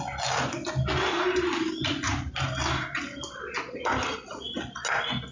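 Eating by hand from a glass plate: fingers gathering and pressing rice against the glass, making irregular soft clicks and taps.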